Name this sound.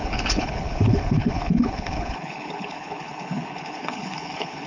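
boat motor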